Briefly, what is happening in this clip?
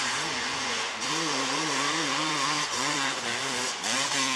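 250cc ATV engine revving hard under load on a steep dirt climb, its pitch surging up and dropping back again and again as the rider works the throttle.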